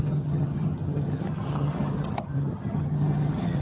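A motor vehicle engine running steadily in the background, with one sharp click about two and a half seconds in.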